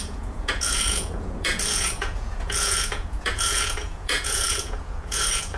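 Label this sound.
ratchet wrench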